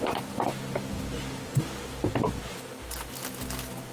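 A few faint, short plastic clicks and taps from a plastic bottle and container being handled while liquid plaster is poured. They cluster in the first second and come twice more around the middle, then near silence.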